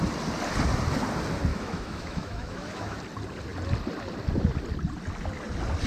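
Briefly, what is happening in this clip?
Sea waves washing onto the shore in a continuous rushing surf.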